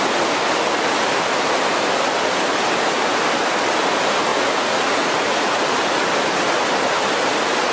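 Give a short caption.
Rocky mountain creek rushing through white-water rapids over boulders: a steady, unbroken rush of water with no change across the stretch.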